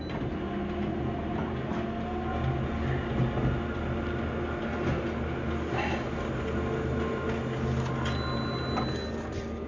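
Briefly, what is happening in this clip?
Office multifunction colour copier scanning an original and printing a full-colour copy: motors and rollers running steadily with several clicks.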